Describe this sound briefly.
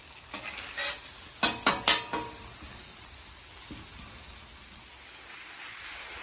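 Pepperoni slices and chopped vegetables sizzling steadily on a hot flat-top griddle.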